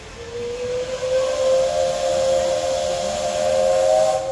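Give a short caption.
Steam whistle of the 8620-class steam locomotive No. 8630 blowing one long blast for departure.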